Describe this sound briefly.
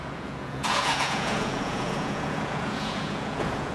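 Motor vehicle running in the car park: a steady low engine hum.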